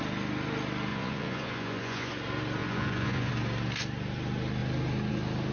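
An engine running steadily throughout, an even low drone. About three and a half seconds in, a single sharp metallic click as the air rifle is cocked.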